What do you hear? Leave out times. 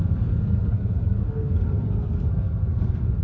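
Leyland diesel engine of a Bristol RE single-decker bus under way, heard from inside the saloon.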